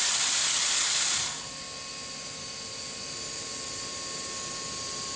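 Averex HS-630i horizontal machining center running: a loud hiss cuts off abruptly about a second in. After it comes a quieter steady machine hum with a constant high whine.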